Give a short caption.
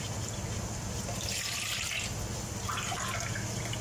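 Water bubbling and spattering in a hot pan of rice and toasted vermicelli.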